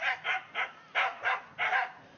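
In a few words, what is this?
dog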